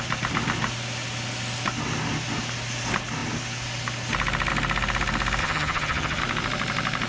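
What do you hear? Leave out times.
LEGO-built vacuum engine running, its plastic parts clattering in a fast, steady rhythm that kinda sounds like a diesel.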